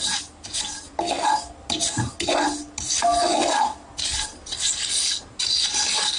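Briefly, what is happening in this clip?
A wooden spatula scraping and stirring sesame seeds around a cast-iron skillet as they dry-roast, in repeated irregular strokes with short pauses between them; the seeds rasp and rustle against the iron.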